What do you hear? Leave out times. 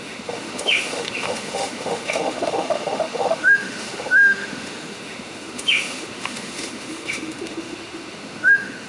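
Animal calls over a steady hiss.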